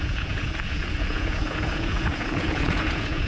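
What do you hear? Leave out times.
Wind rushing over an action camera's microphone as a mountain bike descends a dirt trail. The tyres rolling and the bike rattling over bumps sound in bursts now and then.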